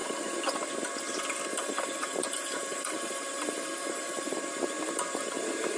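A silicone whisk stirring milk into a butter-and-flour roux in a stainless steel pot, a steady wet swishing as the béchamel sauce comes together. A few short clicks come through, the sharpest about two and a half seconds in.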